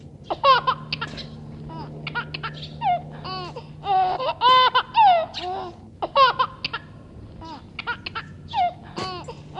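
Laughing: a run of short, high-pitched giggles starting about half a second in.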